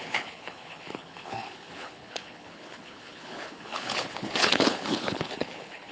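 Handling noise: scattered clicks and rustling, with a louder stretch of rustling and scraping from about three and a half to five and a half seconds in.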